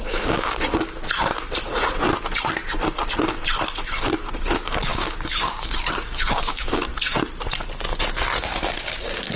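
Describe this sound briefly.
Crunchy freezer-frost ice being bitten and chewed close to the microphone: a continuous stream of rapid crunches and crackles.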